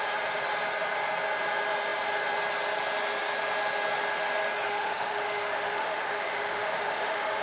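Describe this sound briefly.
Handheld electric heat gun running steadily: a constant rush of blown air with a steady whine over it, as it is swept across wet epoxy resin to push the white pigment into lacy wave foam.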